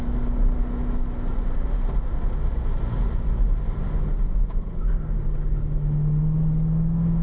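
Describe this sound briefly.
2015 Corvette Z06's supercharged V8 heard from inside the cabin, pulling in third gear at mid revs while lapping a road course.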